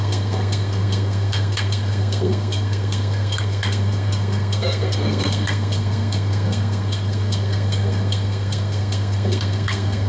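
A few louder plastic clicks of buttons pressed on a Voltcraft IPC-1L (La Crosse BC-700) battery charger. Under them runs a faint regular ticking of about three ticks a second and a low steady hum.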